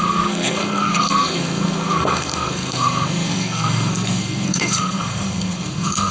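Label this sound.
spoon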